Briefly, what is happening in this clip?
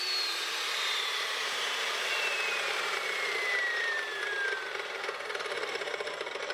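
Evolution S355MCS 14-inch mitering chop saw cutting through a 1/2-inch by 2-inch metal flat bar, which cuts easily.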